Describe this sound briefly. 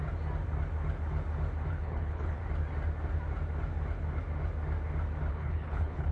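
Diesel locomotive engine idling, a steady low rumble.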